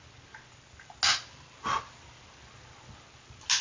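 A sharp puff of breath blowing out a candle flame about a second in, then a short sharp click near the end as a utility lighter is sparked in the rising smoke, the flame jumping down to relight the wick.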